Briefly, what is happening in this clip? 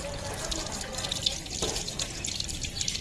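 Water from a garden hose running and splashing over a dog's wet coat and onto a concrete floor as the dog is rinsed by hand.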